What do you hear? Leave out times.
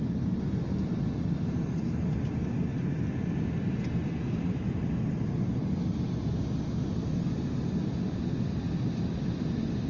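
Airliner cabin noise.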